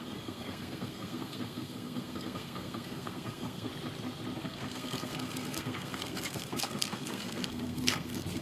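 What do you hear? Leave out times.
Small boat's outboard motor running steadily at low speed.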